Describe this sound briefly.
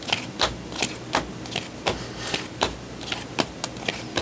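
A stack of glossy Panini Prizm trading cards being flipped through by hand.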